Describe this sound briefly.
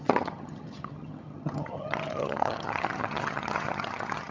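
Tennis rallies on a hard court.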